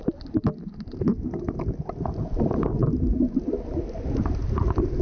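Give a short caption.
Muffled, low sloshing and rumbling of seawater moving around a GoPro camera held underwater, rising and falling irregularly.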